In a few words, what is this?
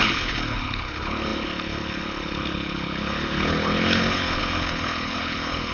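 dirt bike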